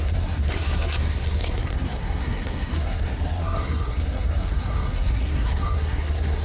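International T444E 7.3-litre V8 diesel idling with a steady low rumble.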